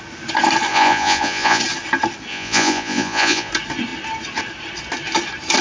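White paper being handled and folded by hand: irregular rustles, crinkles and creases, with a sharper crackle about five and a half seconds in.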